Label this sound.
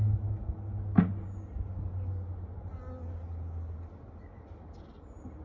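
bee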